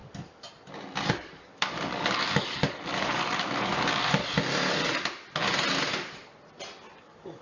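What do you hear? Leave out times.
Corded electric drill with a screwdriver bit driving a screw through a steel microwave mounting plate into the wall. A few light clicks of handling come first.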